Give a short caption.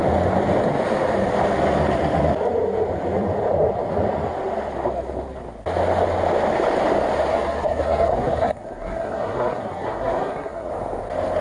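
Off-road 4x4 engines revving under load as the vehicles push through deep mud and snow, the pitch rising and falling with the throttle. The sound changes abruptly several times between clips.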